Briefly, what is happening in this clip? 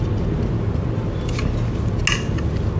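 Steady low hum with a few light clicks of small hard objects being handled on a resin tray.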